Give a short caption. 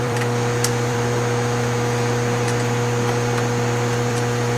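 Steady electrical mains hum.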